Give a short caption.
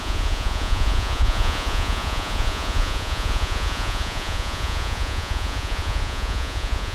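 Wind rustling through the leafy canopy of a forest.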